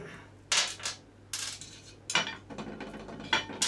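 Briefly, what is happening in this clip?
Metal parts and tools clinking and clattering as they are handled.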